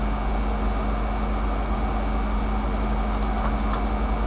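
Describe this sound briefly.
Steady background hum and hiss with a constant low tone, and no distinct events.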